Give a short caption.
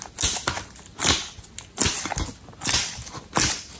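Slime being squeezed, stretched and peeled off plastic moulds by hand.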